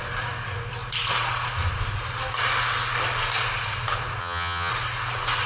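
Ice hockey play: skates scraping on the ice and a few sharp clacks of sticks and puck, over a steady low hum.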